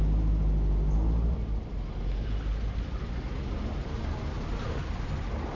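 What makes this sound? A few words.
bus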